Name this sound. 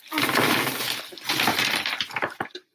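candy wrappers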